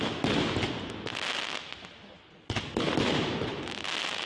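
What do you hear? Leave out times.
Fireworks display.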